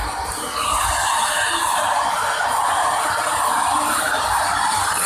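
White noise played from a phone for a sleeping baby: a steady, even hiss.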